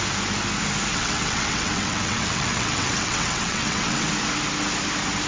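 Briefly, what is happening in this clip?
Wood pellet production line machinery running.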